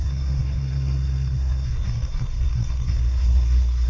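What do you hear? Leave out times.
Car engine starting with its newly installed Volant cold-air intake. After a couple of clicks.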